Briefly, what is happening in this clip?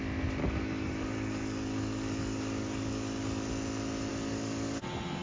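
ATV (quad bike) engine running steadily while riding along a road.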